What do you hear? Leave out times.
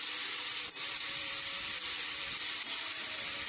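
Vegetables frying with a steady sizzle in a metal pan while a flat metal spatula stirs and scrapes through them.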